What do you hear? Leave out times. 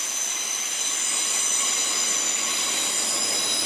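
Heathrow Express Class 332 electric train moving through the station, with a steady high squeal made of several tones held together over the rumble of the train.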